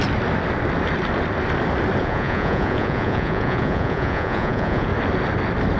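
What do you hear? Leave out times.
Wind rushing over a moving camera's microphone at riding speed on a dirt road: a loud, steady roar with rumble from the ground underneath.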